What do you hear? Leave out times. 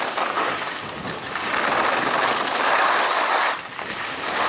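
Skis scraping and carving over packed snow on a downhill run.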